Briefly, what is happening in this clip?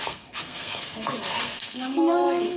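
A kitchen knife chopping lemongrass on a round wooden chopping board: irregular sharp knocks.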